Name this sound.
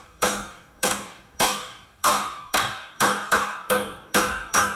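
hammer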